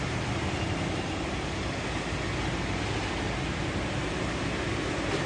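Steady, even drone of a multistorey car park: a low machine and engine hum under a wash of noise.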